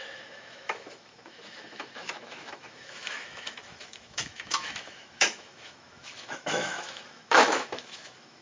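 Scattered clicks, knocks and rubbing as the small radiator hose on a 2005 Mazda Tribute is worked loose and pulled off the radiator neck. A sharp knock about seven and a half seconds in is the loudest.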